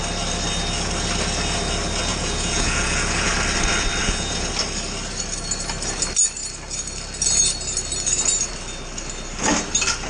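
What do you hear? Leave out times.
56 HP Kubota tractor engine running steadily, driving the Fransgård log winch.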